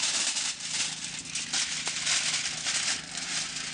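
Aluminium foil crinkling and rustling as a sheet is pulled from its box and pressed flat by hand, a dense run of irregular crackles.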